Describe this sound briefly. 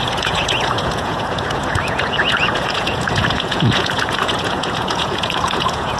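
Mute swans and cygnets dabbling and feeding in shallow water: irregular wet clicks of bills and small splashes throughout.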